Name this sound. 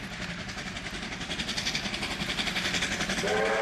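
steam train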